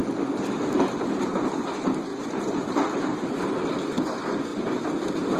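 Heavy hail, stones about an inch and a half across, pelting a house and the ground: a steady dense rush of impacts with scattered sharper hits.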